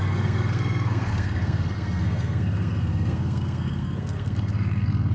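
Engine of a John Deere Gator utility vehicle running steadily as it drives slowly, with wind buffeting the microphone.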